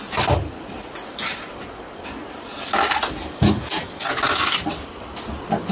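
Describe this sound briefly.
Knocks, cracks and thumps of a fixed-blade knife cutting through a whole watermelon on a plastic cutting board, with some clatter of metal spoons.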